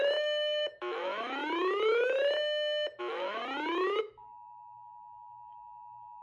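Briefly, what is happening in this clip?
Emergency alert tones from a radio.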